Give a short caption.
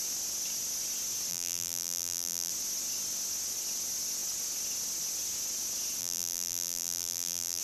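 Steady, high-pitched chorus of insects droning without a break.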